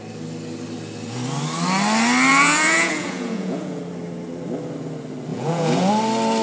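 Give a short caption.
Sport-bike inline-four engine idling.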